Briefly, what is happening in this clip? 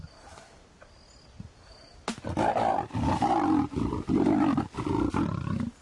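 A leopard held in a foot snare growling low.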